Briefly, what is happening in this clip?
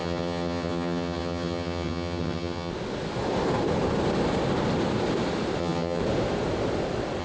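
Ocean surf washing on a beach: a steady rush of water.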